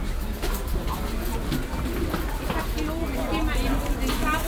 osnabrück, katharinenkirche, markt
marktambience osnarbrück, katharinenkirche
project: social ambiences/ listen to the people - in & outdoor nearfield recordings